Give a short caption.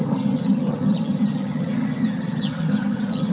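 Birds chirping over and over in short, quick high notes above a steady low hum, picked up from inside a mailbox.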